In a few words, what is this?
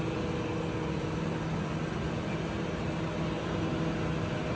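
combine harvester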